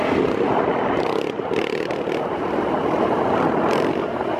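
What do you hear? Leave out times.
Four-stroke single-cylinder engines of a Yamaha YZ450F dirt bike and a Honda 400EX quad running and revving as they ride, with pitch rising and falling through the throttle.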